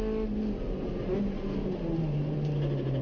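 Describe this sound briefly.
Race-prepared Rover Metro's engine heard from inside the cabin at racing revs.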